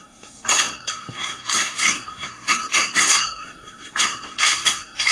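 Rapid light clinks and rattles of hard objects against a dish, starting about half a second in, easing off briefly near the middle, then going on.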